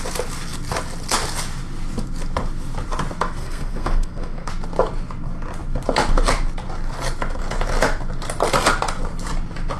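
A cardboard Panini Select basketball mega box being opened by hand and its packs pulled out: irregular rustling of cardboard and pack wrappers with scattered light clicks.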